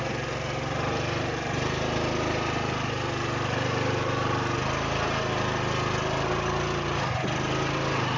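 Motorbike engine running steadily while riding, its note getting a little louder about halfway through.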